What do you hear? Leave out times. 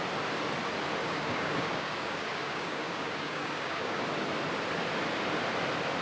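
Steady rushing noise of typhoon wind, swelling a little now and then.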